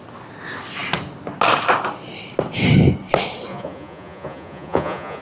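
Sharp knocks of cricket batting practice in the nets: a hard leather ball striking a willow bat and hitting the pitch, the loudest knock about one and a half seconds in, with softer scuffs in between.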